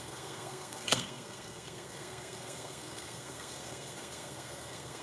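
Garden water fountain trickling steadily, with one sharp click about half a second in.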